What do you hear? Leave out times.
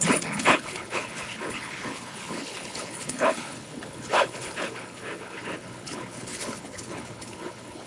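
A Lakeland Terrier puppy and a Soft Coated Wheaten Terrier play-fighting: scuffling and panting.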